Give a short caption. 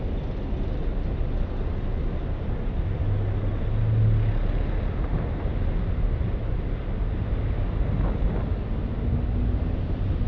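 Steady rumble of motor traffic on the Queensboro Bridge's roadways, mixed with the noise of riding along the bridge's bike path.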